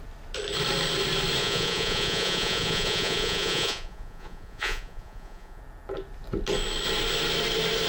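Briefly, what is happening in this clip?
Power drill with a countersink bit running as it cuts countersinks into a wooden board.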